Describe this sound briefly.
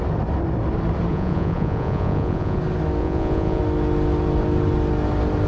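Jet boat engine running steadily under way, with its note shifting slightly a couple of times.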